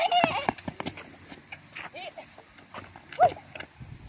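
Boys' brief shouts and calls, with scattered knocks of a basketball bouncing and footsteps on the court surface.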